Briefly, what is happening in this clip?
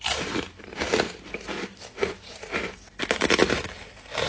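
Soft, powdery freezer-frost chunks being bitten and crunched in the mouth: a rapid run of crisp, grainy crunches.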